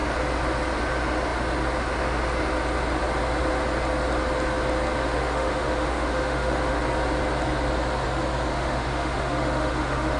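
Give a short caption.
Steady low machinery hum with a thin steady whine, from the powered-up CNC bridge saw with its blade stopped.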